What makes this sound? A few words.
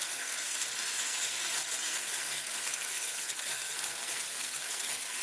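toy motor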